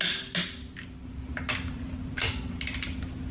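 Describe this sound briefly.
Click-type torque wrench ratcheting on the lug nuts of a car's front wheel.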